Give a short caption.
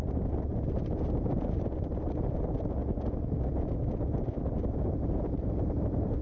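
Motorcycle engine running at road speed under heavy wind rumble on the microphone.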